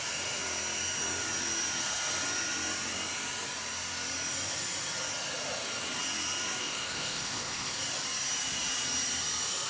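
Dyson V6 Motorhead+ cordless stick vacuum running with its motorized brush-bar head on stair carpet: a steady, high-pitched motor whine over a rush of air, starting abruptly and cutting off after about ten seconds.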